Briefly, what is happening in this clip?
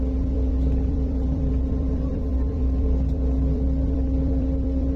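MAZ-105.065 articulated city bus heard from inside the passenger cabin while driving: a steady low rumble of the diesel engine and road noise, with a constant hum of several held tones.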